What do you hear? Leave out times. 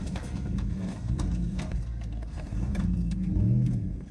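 Yukon SUV's engine heard from inside the cabin while driving slowly over a rough off-road trail, its pitch rising and falling several times with the throttle, with scattered knocks and rattles from the body over the bumps.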